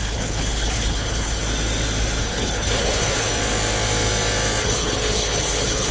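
Delta bench grinder running steadily with a Scotch-Brite abrasive disc, a small steel nut held by hand against the spinning disc to polish it. A couple of sharp ticks at the start, and a rougher grinding sound joins the steady motor hum about halfway through.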